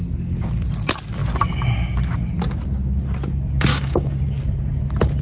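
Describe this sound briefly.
Small hatchet splitting thin pieces of wood into kindling on a wooden chopping round: irregular sharp knocks and cracks of the blade biting and the wood splitting, a few of them much louder, over a low steady hum.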